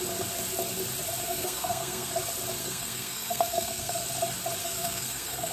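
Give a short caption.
Tap water pouring steadily from a faucet into a sink, splashing over a kitten being washed under the stream.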